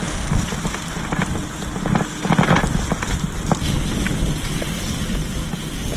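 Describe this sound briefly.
Wind rushing over the microphone as a bicycle rolls along a rough gravel and dirt track, with scattered knocks and rattles from the bumps.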